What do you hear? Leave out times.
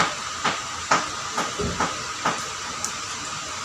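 Pliers twisting steel wire around a nail.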